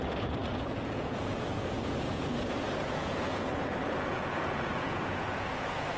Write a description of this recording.
recorded july 4th, 2008. project: "hasenbrot - a private sound diary"